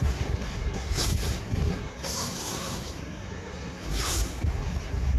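White athletic tape being pulled off the roll and wrapped around a wrist: several short peeling rasps a second or two apart, with low handling noise between them.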